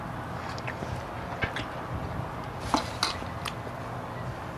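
A few light, sharp clicks of a metal spoon against a ceramic bowl while eating, over a steady low hum.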